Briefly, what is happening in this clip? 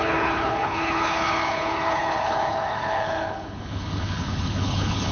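Diesel freight locomotive horn sounding a series of blasts, mostly long with one short one, the warning pattern for a grade crossing. Between the blasts the passing train makes a loud, steady rumble, with wheels clacking on the rails.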